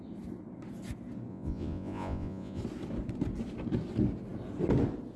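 A cardboard cake box being handled and opened: scattered scrapes and rustles, with two sharp knocks about four and four and a half seconds in.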